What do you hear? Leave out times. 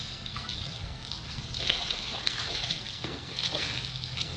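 Rain pattering on open water and on an aluminium jon boat, with water sloshing and dripping as a landing net is dipped into the water and lifted back into the boat. A steady low rumble runs underneath.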